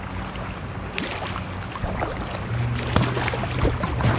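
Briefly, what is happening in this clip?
River water rushing and splashing around a kayak's hull as it moves into a riffle.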